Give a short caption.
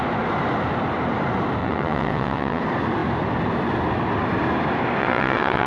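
Freight train running through a station.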